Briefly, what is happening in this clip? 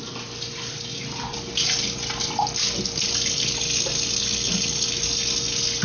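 Kitchen tap running into a sink.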